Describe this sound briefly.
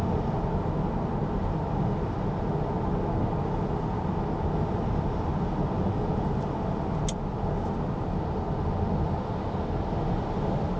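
Steady in-cabin drone of a BMW 330d cruising at motorway speed: its three-litre straight-six diesel and tyre and road noise, a constant low rumble that holds even throughout.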